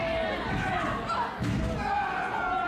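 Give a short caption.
A wrestler slammed onto the ring.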